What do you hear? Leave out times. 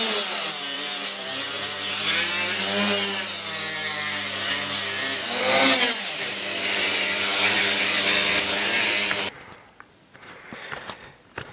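Flex-shaft rotary tool with a grinding-stone bit grinding the edge of a hole cut in a polyethylene kayak hull, widening it to fit a flush-mount rod holder.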